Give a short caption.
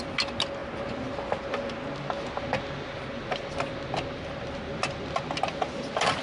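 Irregular clicks, taps and rustles from a fabric privacy shower curtain being hung and fastened along the top of a vehicle's side, with a faint steady tone underneath.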